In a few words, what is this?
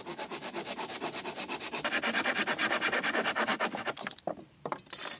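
wood chopping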